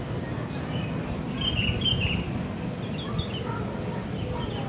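Outdoor neighbourhood ambience: small birds chirping in short high notes several times, over a steady low rumble of background noise.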